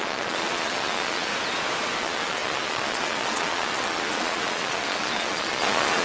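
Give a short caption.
Steady outdoor background hiss, with no stag roar heard.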